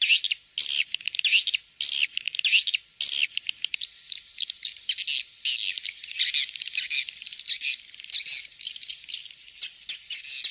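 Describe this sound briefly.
Swiftlet lure call: a dense, unbroken stream of high chirps and twitters from many swiftlets, the recorded call played from swiftlet houses to draw the birds in to roost and nest.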